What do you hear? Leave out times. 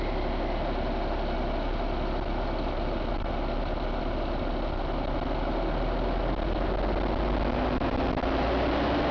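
2015 Cummins ISX15 inline-six diesel engine running at idle.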